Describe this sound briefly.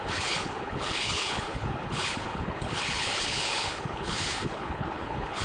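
Small electric gear motors of a hobby robot car whirring in about ten short, high-pitched bursts as it is driven in starts and stops, over a steady low rumble.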